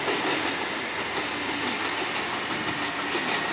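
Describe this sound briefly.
KiHa 25 series diesel railcar pulling out and passing close by.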